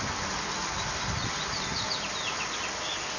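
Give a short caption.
Swarm of honeybees buzzing steadily around the beekeepers.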